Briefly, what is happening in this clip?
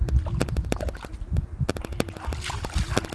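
Rapid, irregular runs of sharp clicks over a low rumble.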